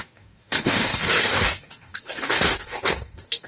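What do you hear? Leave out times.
Paper napkin being crumpled and rustled close to the microphone as hands are wiped. Faint scattered crackles come first.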